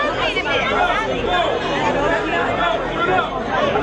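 Loud crowd chatter: many voices talking over one another at once, with no single voice standing out.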